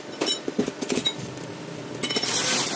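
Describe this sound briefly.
Metal cycloid reducer parts clinking and tapping as they are handled and fitted, with sharp ringing clicks scattered throughout. There are several short bursts of hiss, and a faint steady hum runs underneath.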